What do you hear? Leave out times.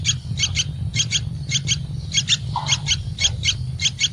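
Yellow-vented bulbul nestlings begging for food.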